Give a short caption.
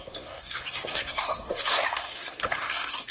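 Hands washing pieces of goat offal in a plastic basin of water, with irregular wet sloshing and splashing as the tripe is squeezed and turned.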